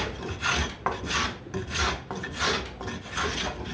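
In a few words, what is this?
hand plane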